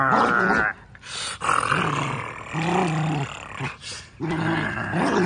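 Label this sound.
dog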